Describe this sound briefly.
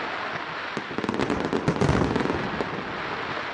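Professional fireworks display.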